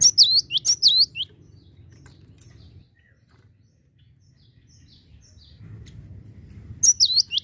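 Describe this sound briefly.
Cinereous tit singing.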